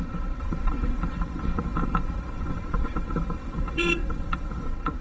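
Light irregular clicks and knocks of footsteps on the steel-slatted deck of a suspension footbridge, over a steady low rumble. About four seconds in comes one brief high-pitched toot.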